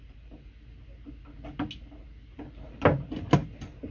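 Small clicks and taps of needle-nose pliers working a bare ground wire around a screw at an electrical box, with two sharp clicks about half a second apart a little past three seconds in.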